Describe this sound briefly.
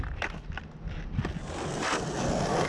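Skateboard wheels rolling on the skatepark's asphalt, broken by repeated sharp clacks and knocks of the board as the skater pushes and attempts backside noseslides on a low box ledge.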